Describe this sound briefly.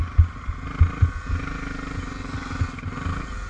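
Motocross dirt bike engine running at speed, its pitch rising and falling with the throttle, with frequent short low thumps.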